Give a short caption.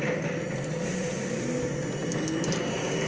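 Subway train running sound, a steady rumble with a faint whine that slowly rises in pitch.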